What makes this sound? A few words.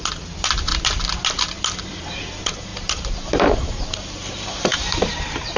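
pliers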